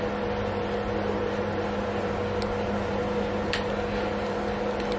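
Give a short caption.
Steady machine hum.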